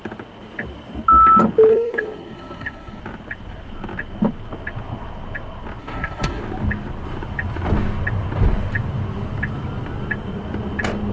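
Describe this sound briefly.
Cabin of a Tesla Model S.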